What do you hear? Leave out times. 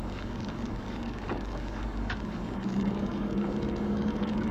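Car driving, steady engine and road rumble heard from inside the cabin.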